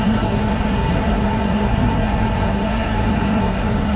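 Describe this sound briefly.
Racing kart engine held at high revs, heard from on board, its note climbing slightly over a steady rush of noise.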